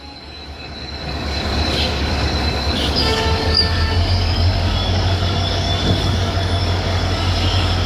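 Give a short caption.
Indian Railways diesel locomotive sounding its multi-tone horn in two long blasts.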